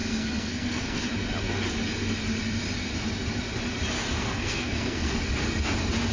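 Freight train cars rolling past close by: a steady rumble of steel wheels on the rails, with scattered clicks as the wheels cross rail joints.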